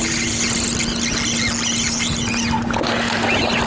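Steady low hum aboard a bass boat, with a hiss of wind and water. About three seconds in there is a sharp knock, followed by splashing as a hooked bass is played beside the boat.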